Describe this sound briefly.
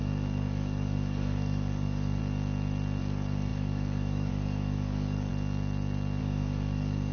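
Steady low electrical hum with an even hiss and a faint high steady tone, unchanging in level.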